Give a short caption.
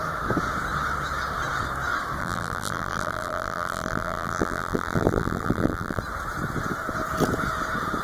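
A flock of crows cawing as they fly in overhead.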